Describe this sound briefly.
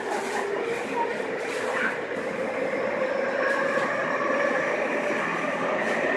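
Tobu 30000 series electric train under way, its traction motors and inverter whining in steady tones that slowly rise in pitch as it picks up speed, over running noise, with a few clicks of the wheels over rail joints.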